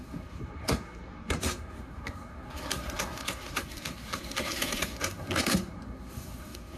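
Yamata FY9300-D4 direct-drive industrial straight-stitch sewing machine stitching through vinyl in short runs of rapid, even ticking, with a few louder sharp clacks. The stitching stops about five and a half seconds in, leaving a low hum.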